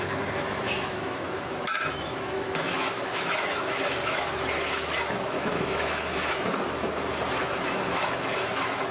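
Large aluminium pot of biryani masala cooking hard over a burner: a steady loud rumbling hiss of flame and boiling. A single sharp metal knock, like the ladle striking the pot, comes about one and a half seconds in.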